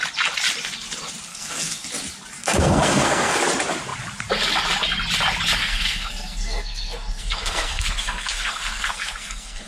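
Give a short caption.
Dogs wading and splashing in a shallow creek.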